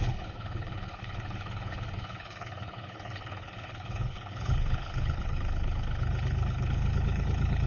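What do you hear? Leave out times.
John Deere 5050D tractor's three-cylinder diesel engine running under load while hauling a fully loaded straw trolley.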